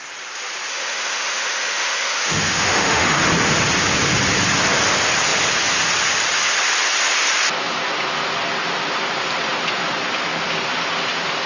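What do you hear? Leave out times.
Heavy typhoon rain pouring.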